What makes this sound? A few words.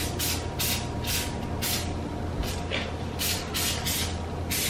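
cooking spray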